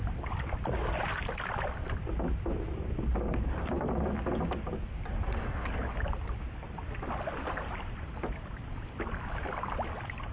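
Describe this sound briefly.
Water sloshing and splashing around a sea kayak as the paddler gets in and starts paddling, with irregular paddle-blade splashes over a low rumble of wind on the deck-mounted camera's microphone.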